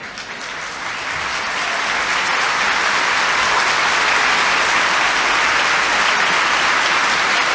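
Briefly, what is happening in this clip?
Large concert-hall audience applauding.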